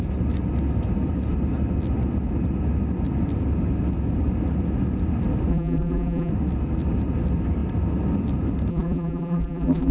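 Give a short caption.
Steady cabin noise of an Airbus A320-214 climbing out: its CFM56-5B engines running and air rushing past the fuselage, heard from inside as a loud, even, deep rumble with a faint steady hum above it.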